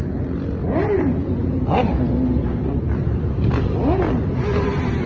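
Motorcycle and dirt-bike engines passing close by, with several throttle revs that rise and fall in pitch over a steady rumble of many engines.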